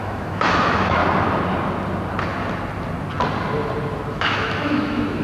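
Badminton rackets striking a shuttlecock in a rally: four sharp cracks spaced roughly a second apart, plus one fainter hit, each ringing briefly in the echoing hall.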